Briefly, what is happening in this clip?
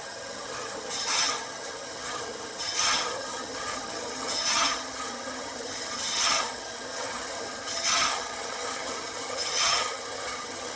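Automatic band saw blade sharpener and setter running.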